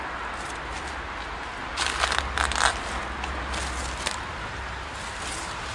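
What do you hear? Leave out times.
Footsteps crunching and rustling through dry leaves, ivy and twigs.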